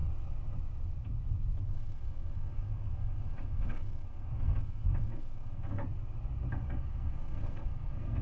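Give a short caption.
Off-road vehicle crawling over a rocky dirt track: a steady low rumble from the engine and drivetrain.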